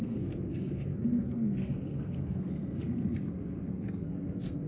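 Motorboat engine droning low and steady, its pitch rising and falling slightly a few times, with a few faint clicks over it.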